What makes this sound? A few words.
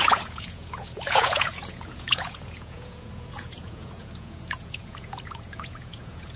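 water splashing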